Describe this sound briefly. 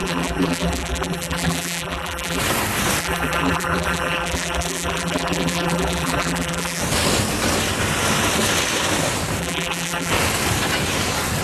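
Small boat hull dragged on a chain over wet gravel and through puddles: a steady scraping, crunching clatter mixed with the towing vehicle running.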